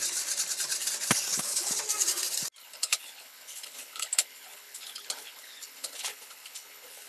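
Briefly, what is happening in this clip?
Steel-wool scrubber rubbing back and forth over a soapy gas stovetop: a dense, rhythmic scratching.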